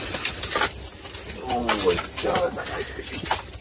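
A freshly landed trout flopping on bare ice, a few sharp slaps in the first second, with low, quiet voice sounds about halfway through.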